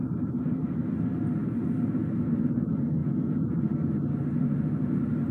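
Car driving at steady speed: an even, low rumble of tyre and engine noise.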